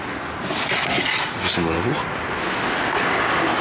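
A few light clicks and a short clatter of handling noise, about a second and three seconds in, over steady outdoor background hiss.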